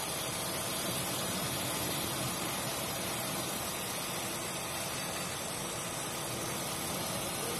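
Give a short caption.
A ship's engine running steadily under a constant rush of wind and sea noise, with a few louder thumps.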